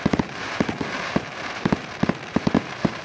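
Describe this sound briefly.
Fireworks finale barrage.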